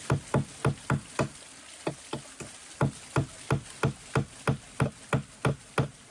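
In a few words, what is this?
hammer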